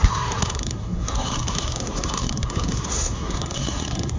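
Fishing reel clicking rapidly and steadily while a hooked carp is fought toward the bank, with a steady low rumble underneath and one sharp knock just after the start.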